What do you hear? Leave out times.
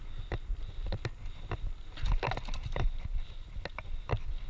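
Mountain bike riding over a dirt trail, heard from a camera mounted on the bike.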